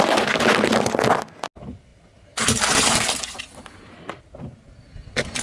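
A car tyre rolling over and crushing crunchy objects such as gingerbread and hard candies on asphalt: three loud bursts of crunching and crackling, each about a second long, with quieter gaps between them.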